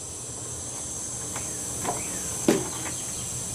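Wooden hive frames being handled in a wooden hive box: a few light clicks and one sharper knock about two and a half seconds in as a frame is set down. A steady high-pitched drone runs underneath.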